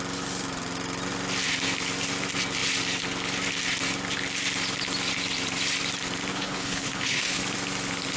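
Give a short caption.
Small electric motor of a miniature sieve machine running at a steady pitch, driving the wire-mesh screen back and forth through a crank wheel, with scattered rattling clicks of beans and sand on the mesh.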